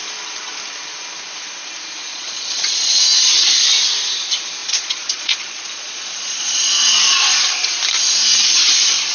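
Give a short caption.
Painter's masking tape pulled off the roll in about five long, scraping strips, with short crinkles and clicks of plastic sheeting and tape between them.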